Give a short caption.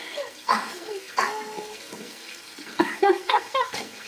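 Wooden spatula scraping and stirring sambal in a frying pan, in a run of short irregular scraping strokes over a sizzle from the frying.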